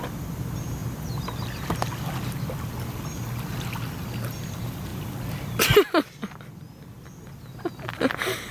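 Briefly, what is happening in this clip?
A small bass hooked on rod and line splashing at the water's surface as it is reeled in to the bank, over a steady low rumble.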